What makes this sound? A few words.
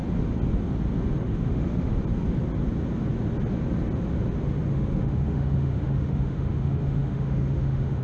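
vehicle engine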